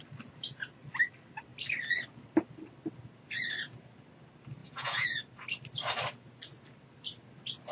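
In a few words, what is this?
parrot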